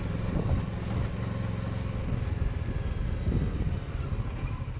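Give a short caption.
Kawasaki Versys 650's parallel-twin engine running under changing throttle while riding a dirt trail, the revs rising and falling several times, over a steady noise of the ride.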